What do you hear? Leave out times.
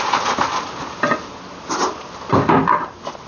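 An upturned plastic soda bottle and a wooden board being handled and set down on concrete.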